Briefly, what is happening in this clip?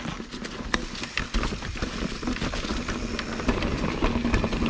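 Mountain bike rolling fast down a dirt singletrack.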